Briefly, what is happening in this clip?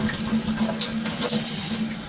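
Kitchen faucet running water into a bowl of batter mix to thin it, with small clinks.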